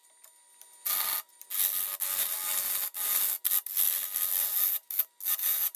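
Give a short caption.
Tool scraping against wood on a woodturning lathe.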